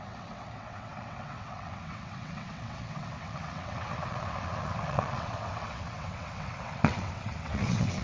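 A pickup truck's engine and tyres approaching, growing steadily louder. Two sharp clicks come about halfway and about three-quarters of the way through.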